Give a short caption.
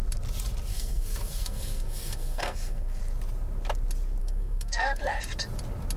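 Steady low rumble of a car being driven slowly, heard from inside the cabin, with a few short bursts of voice over it.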